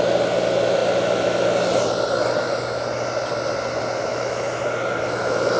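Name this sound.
hair dryer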